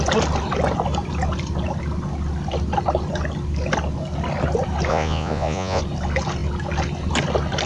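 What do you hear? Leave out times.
A steady low motor hum that throbs evenly, with water splashing and trickling and scattered light knocks and clatter. Faint voices come through now and then.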